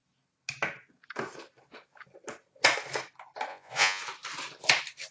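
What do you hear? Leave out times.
Hands handling trading-card packaging and cases.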